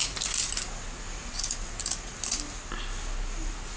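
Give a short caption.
Kitchen scissors snipping the fins off pieces of catfish: a run of short, sharp snips at an uneven pace.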